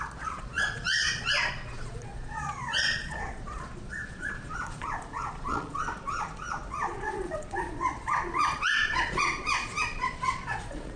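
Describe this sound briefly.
A young puppy squeaking and whining in a rapid run of short, high-pitched cries, with several louder yelps in between.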